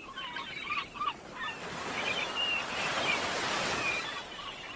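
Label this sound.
gull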